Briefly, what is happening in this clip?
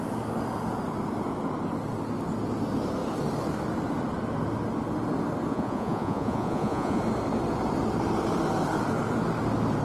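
Ambulance siren on a slow wail.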